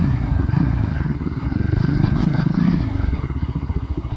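Voge 300 Rally's single-cylinder engine as the motorcycle slows: engine speed falls, rises once, falls again, and about three seconds in it settles into an even idle with a regular beat.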